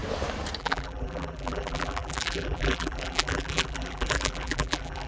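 A small hand digging tool scraping and raking through loose soil in short, irregular strokes, with gritty scratches and light ticks.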